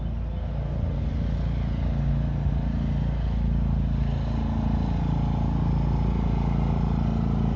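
An engine running steadily in the background, a low drone whose pitch shifts a little a few seconds in.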